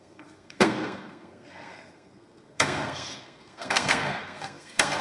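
A computer being smashed: about five heavy blows at irregular intervals, each a sharp bang with a short ringing decay, two or three of them in quick succession about four seconds in.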